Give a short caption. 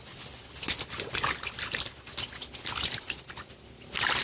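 Hands sloshing and splashing in shallow muddy water in irregular bursts.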